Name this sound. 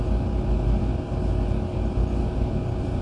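hum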